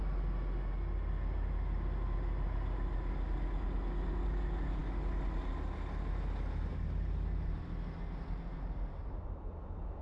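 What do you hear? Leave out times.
Heavy diesel semi truck, a Peterbilt 389 with a Detroit Diesel Series 60 engine, running under way with an eight-car hauler trailer: a loud, steady low rumble.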